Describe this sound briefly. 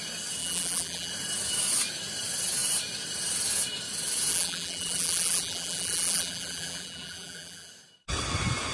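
Rice-paddy ambience of insects chirring.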